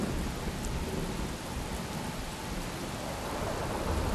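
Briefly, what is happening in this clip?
Heavy rain with rumbling thunder: a loud, steady downpour that starts suddenly.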